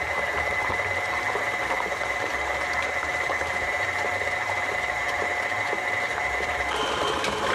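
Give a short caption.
Electric stand mixer running, its flat beater working a thick ground turkey meatball mixture in a steel bowl, with a steady motor whine.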